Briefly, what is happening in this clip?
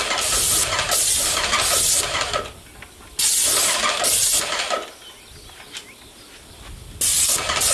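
Cheap electric airless paint sprayer running.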